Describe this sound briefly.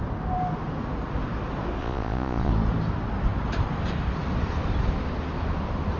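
Steady low rumble and hiss of motor traffic with an engine-like hum.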